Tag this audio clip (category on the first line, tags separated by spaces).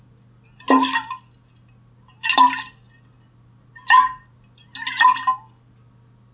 Sound effects > Objects / House appliances
container steel liquid